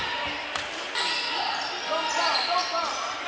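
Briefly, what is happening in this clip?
A basketball bouncing repeatedly on a hardwood gym floor during live play, with indistinct voices of players and spectators echoing in a large gym. A few short high squeaks, sneakers on the hardwood, cut through.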